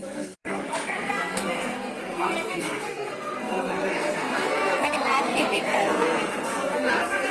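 Many people chattering at once in a crowded dining hall, with no single clear voice. The sound cuts out for an instant about half a second in.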